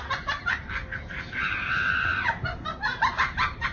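Laughter in quick, repeated bursts, broken in the middle by a high-pitched scream held for about a second.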